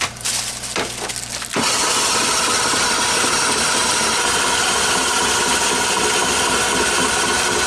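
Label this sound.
ice shaver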